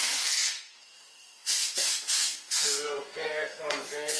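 Compressed-air touch-up spray gun loaded with Partall water-based mold release, hissing as the trigger is pulled: one short burst near the start, a few quick spurts in the middle, then a long steady spray near the end.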